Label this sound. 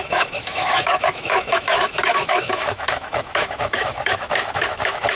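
stirring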